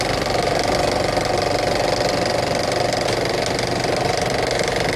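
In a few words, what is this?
motor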